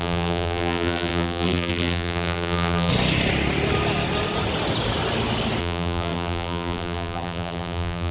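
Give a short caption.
Road traffic on a busy city street: cars and pickup-truck taxis passing one after another at low speed, engines running under a steady hum, with several louder passes.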